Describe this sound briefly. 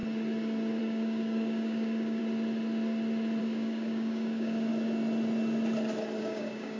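Electric centrifugal juicer running loudly with a steady motor whine while fruit is pushed down the chute into the spinning cutter, with crackling as the fruit is shredded.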